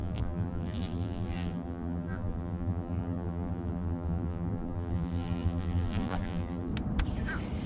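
Steady low rumble of wind and water around a bass boat on open water, with a few faint bird calls and a few light clicks over it.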